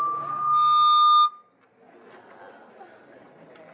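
Sound-system feedback squeal: a single high tone swells until it is very loud and harsh, then cuts off abruptly about one and a half seconds in. After it, the low murmur of a hall full of people.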